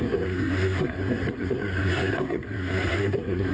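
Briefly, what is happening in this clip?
Racing powerboat's outboard motor running hard at high speed, with rushing water and spray and a few sharp thumps as the hull hits the waves.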